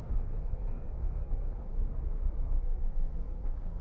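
Cabin noise of a 2009 Jeep Wrangler 2.8 CRD turbodiesel on the move: a steady low engine drone mixed with road and wind noise.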